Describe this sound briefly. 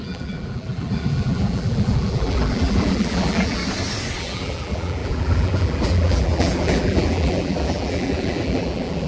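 Soo Line steam locomotive and its freight train rolling past at close range.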